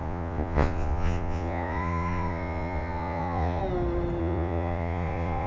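A cat's long, drawn-out yowl of about four seconds, sinking in pitch in the middle and rising again before it breaks off: a warning yowl in a standoff between two cats. A sharp click about half a second in.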